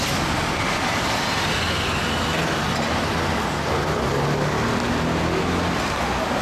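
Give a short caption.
City street traffic: cars driving past with a steady engine and tyre rumble.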